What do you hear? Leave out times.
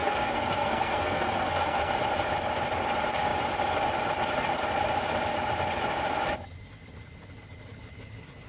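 Wooden high-warp handloom (takabata) in use.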